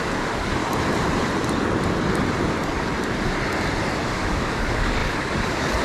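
Small surf waves breaking and washing up the sand in a steady hiss, with wind rumbling on the microphone.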